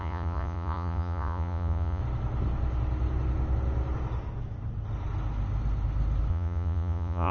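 A semi truck's diesel engine running steadily at low road speed, heard from inside the cab as an even low drone.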